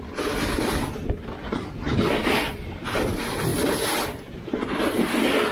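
Edges scraping through snow in a run of linked turns: four hissing swishes, about one every second and a half.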